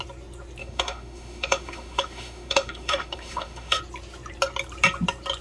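Metal spoon stirring a thin gravy base in a Pyrex glass measuring cup, clinking against the glass in quick, irregular taps, with one sharper knock at the start.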